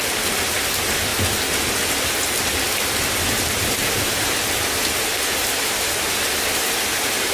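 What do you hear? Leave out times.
Heavy rain falling steadily: an even hiss of rain on surfaces with scattered drop ticks.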